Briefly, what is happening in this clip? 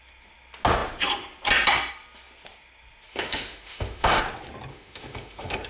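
Steel bench vise being cranked shut to crush a copper ring terminal onto heavy-gauge battery cable. It gives sharp metallic clanks and scrapes.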